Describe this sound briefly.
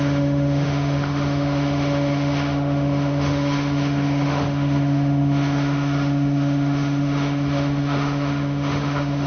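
Engine of truck-mounted drain-cleaning equipment running steadily with a constant hum.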